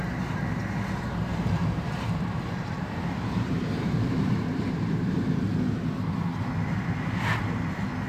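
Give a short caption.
Car driving, heard from inside the cabin.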